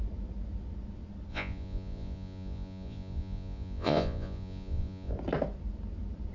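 Plastic toy tea set pieces being set down and handled: a faint click about a second in, then two sharper clacks of plastic on plastic a little after three and a half and five seconds in, over a faint low hum.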